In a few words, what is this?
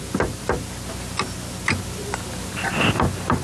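hammer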